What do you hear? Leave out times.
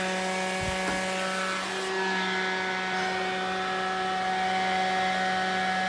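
Small handheld electric fan running with a steady motor hum and whir.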